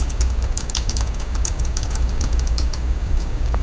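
Typing on a computer keyboard: a quick, irregular run of keystrokes as a short phrase is typed and Enter starts a new line, over a steady low hum.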